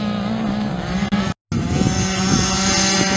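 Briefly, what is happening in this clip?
Small two-stroke motocross minibike engines revving up and down.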